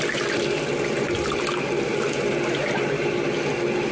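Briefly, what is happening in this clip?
Soapy water sloshing and dripping in a sink as hands wash a wet Yorkshire terrier.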